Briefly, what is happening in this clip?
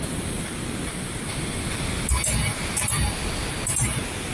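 Computer mouse clicking, four short faint clicks.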